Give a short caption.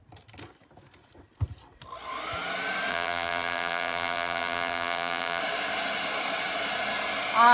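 Hand-held hair dryer switched on: its whine rises as the motor spins up.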